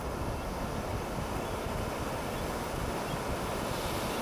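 Steady ocean surf breaking on the beach, with wind buffeting the microphone as a low rumble.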